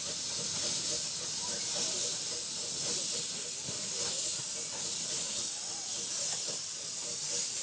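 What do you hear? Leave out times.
Narrow-gauge steam locomotive hissing steadily as it pulls its carriages past, steam blowing from around its cylinders.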